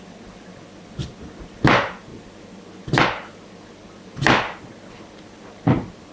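Kitchen knife chopping through peeled yam onto a plastic cutting board: four sharp chops about one every second and a half, the last one softer, with a lighter tap just before the first.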